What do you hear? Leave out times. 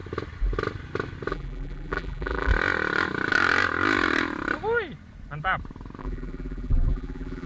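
Dirt bike engines revving in uneven bursts as the bikes are worked through mud and ruts. Sharp knocks and clatter punctuate the revving.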